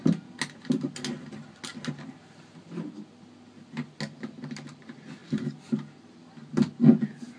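Plastic Lego bricks clicking and knocking as small pieces are handled and pressed onto a brick-built model, a dozen or so irregular sharp clicks, some with a soft thud against the tabletop.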